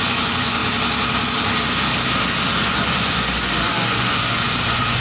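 A motorized outrigger bangka's engine running steadily, with rushing water and wind over it. The engine note shifts about four seconds in.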